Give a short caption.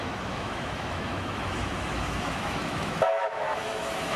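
Heritage steam locomotive and its wooden passenger carriages running past at close range.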